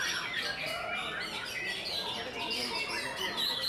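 Many caged white-rumped shamas (murai batu) singing at once: a dense, overlapping chorus of whistles, trills and rapid warbling phrases with no pause.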